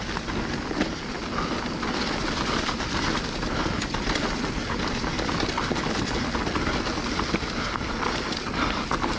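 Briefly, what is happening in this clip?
Specialized Stumpjumper Evo Alloy mountain bike ridden fast down dirt singletrack: a steady rush of tyres on the trail, with constant clattering and rattling from the bike over the rough ground.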